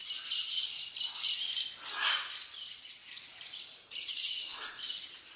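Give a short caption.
A large mixed flock of parakeets and parrots calling together at a clay lick.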